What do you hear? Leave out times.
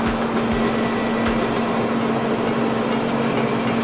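Pellet grill's fan and auger motor running with a steady hum, the grill turned up high while the auger feeds pellets into the empty fire pot.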